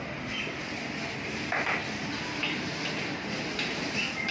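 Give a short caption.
Liquid poured from a plastic tub into a hot steel wok of shrimp.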